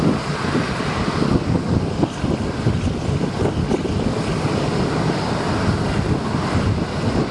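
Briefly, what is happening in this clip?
Steady rumble of a taxiing Boeing 787-9 airliner's jet engines, with wind buffeting the microphone.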